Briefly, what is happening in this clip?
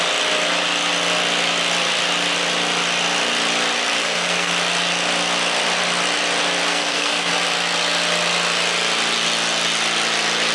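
Garden tractor engine running under heavy load as it pulls a weighted sled, holding a loud, steady note with little change in pitch.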